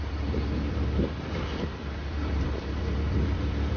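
Steady low rumble of motor vehicles, with a haze of street noise and a few faint knocks.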